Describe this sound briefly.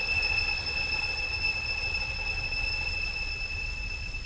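A steady high-pitched whine, one tone with fainter overtones above it, over a low hum, with a few faint ticks.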